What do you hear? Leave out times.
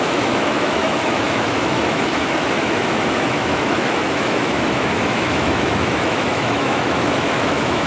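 Heavy rain falling steadily on a street and on corrugated metal roofs, with runoff streaming off the roof edges.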